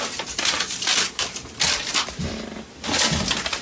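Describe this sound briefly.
Paper rustling and crinkling in irregular bursts as folded paper airplanes and sheets of paper are handled and rummaged through in a box.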